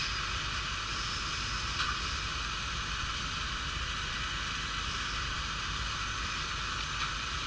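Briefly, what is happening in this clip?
Steady faint hiss with a few thin high tones running under it: background room tone with no distinct event.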